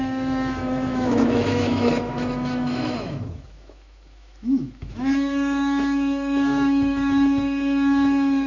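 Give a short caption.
Immersion (stick) blender running with a steady motor whine as it purées cooked callaloo greens in a stainless steel pot.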